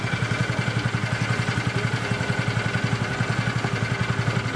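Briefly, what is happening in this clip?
A small engine running steadily at idle, an even low hum.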